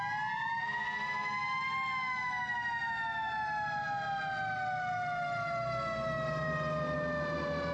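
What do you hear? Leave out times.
Several mechanical fire-truck sirens winding up and coasting down, overlapping.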